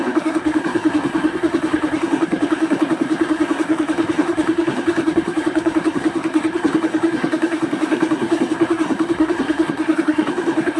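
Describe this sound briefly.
Metal lathe running with a milling cutter in the chuck, cutting dry into a block fed in on the cross slide. It makes a steady hum with a fast, even pulsing from the cutter's teeth biting the work.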